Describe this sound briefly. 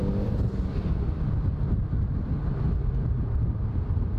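Mitsubishi Lancer Evo X's turbocharged four-cylinder engine heard from inside the cabin through its aftermarket Turbo XS exhaust. It drones at low revs.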